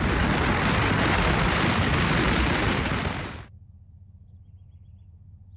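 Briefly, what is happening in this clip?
Wind rushing and buffeting over the microphone at an open window of a moving car, with road noise underneath.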